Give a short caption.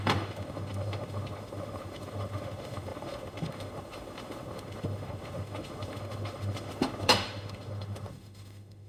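Kitchen sounds of water and cookware.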